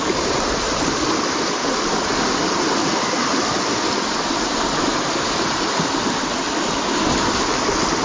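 River in spate rushing steadily, a continuous even sound of running water, cut off abruptly near the end, where a different steady low hum begins.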